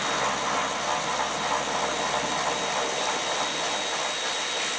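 Cordless drill-driver running steadily on a long extension bar, backing out a screw that holds the dash top down.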